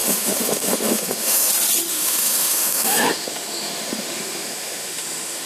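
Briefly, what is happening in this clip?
Radio-controlled rock crawler climbing rock: a faint electric motor and gear whine, with the tyres scraping and knocking against the stone in short bursts.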